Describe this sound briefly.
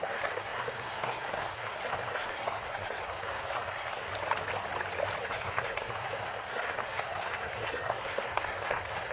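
Steady running-water noise like a trickling stream, an even splashing hiss dense with fine crackles that never pauses or changes.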